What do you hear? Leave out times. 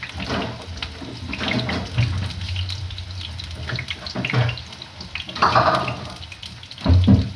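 Liquid and utensil sounds of food being handled.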